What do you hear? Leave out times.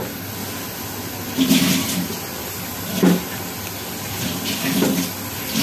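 Cold water splashing onto a dry bread-kadayıf loaf in several short spurts to moisten it before the syrup.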